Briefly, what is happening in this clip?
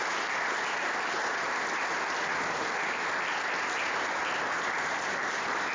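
Audience applauding.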